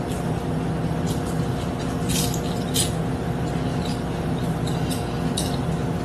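Scattered crisp crackles of a hard corn taco shell crunching as it is chewed and broken apart, loudest a little before the middle. A steady low hum runs underneath.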